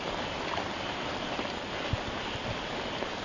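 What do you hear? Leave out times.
Steady rain falling on wet ground and shallow muddy water: an even hiss with a few faint ticks of drops.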